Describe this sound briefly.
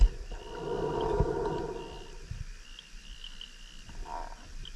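A diver breathing underwater on a Kiss Sidewinder closed-circuit rebreather.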